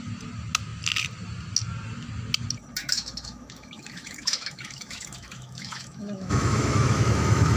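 Water dripping and splashing in a metal basin as hands cut and squeeze soft food in it, with sharp clicks of a knife against the metal. About six and a half seconds in, the sound changes suddenly to the louder, steady rumble of a moving vehicle.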